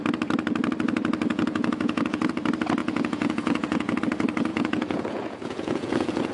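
Sport quad (ATV) engine running, with a steady rapid pulse of firing strokes. The sound dips briefly about five and a half seconds in, then comes back.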